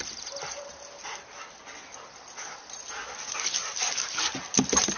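A dog whining faintly, a thin held whine in the first second or so, followed by scuffling and rustling that grows louder toward the end, with a few sharp clicks.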